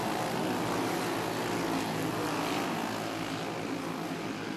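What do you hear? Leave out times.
A pack of racing karts with Briggs & Stratton Animal single-cylinder four-stroke engines running hard together. The engine pitch rises and falls in sweeps as the karts go through the turn and past.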